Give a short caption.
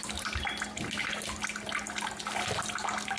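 Thin stream of tap water running into a stainless steel kitchen sink while a pet conure bathes under it, with irregular splashes and flutters as it moves in the water. A steady low hum runs underneath.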